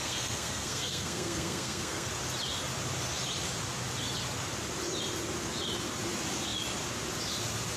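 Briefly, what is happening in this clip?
Woodland ambience.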